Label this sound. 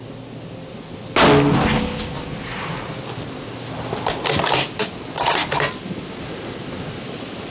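rifle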